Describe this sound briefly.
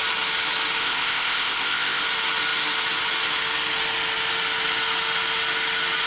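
Techno CNC Patriot router spindle running steadily as it mills a balsa CO2 dragster block: a steady whine over an even hiss.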